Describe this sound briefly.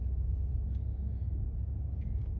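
Car interior road noise while driving.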